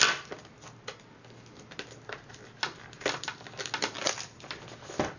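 Scissors snipping through the clear plastic seal on a cardboard product box, with the box being handled: irregular clicks, snips and crinkles, the loudest a sharp snap just after the start.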